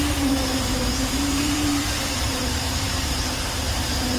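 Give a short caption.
A motor droning steadily.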